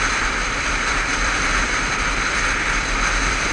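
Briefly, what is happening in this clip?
Motorcycle cruising at a steady speed on an open road: a constant rush of wind over the microphone, with a low rumble underneath.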